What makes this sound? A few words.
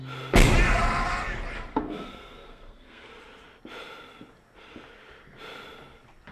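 crash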